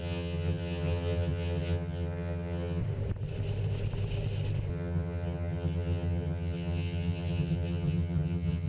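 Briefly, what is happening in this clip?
Sea-Doo GTX 260 iS Limited personal watercraft running at speed, its supercharged Rotax three-cylinder engine and jet drive holding a steady drone, heard through a camera mounted on the craft.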